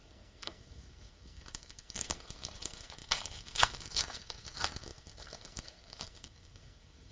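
Foil wrapper of a 2017 Select Football trading-card pack being torn open and crinkled by hand: a quick run of sharp crackling tears starting about two seconds in, loudest in the middle.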